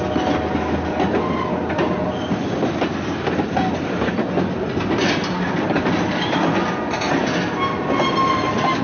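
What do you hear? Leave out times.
Train rolling along the rails: steel wheels clicking over rail joints.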